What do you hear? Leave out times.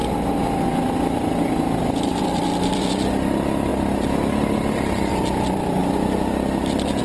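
Go-kart engine running hard under the driver, its pitch dipping and climbing again several times as the kart slows and accelerates round the track.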